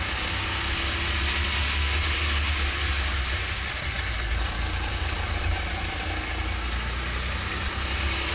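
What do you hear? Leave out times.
Go-kart engine running as the kart is driven around the track, its sound swelling and easing with the throttle.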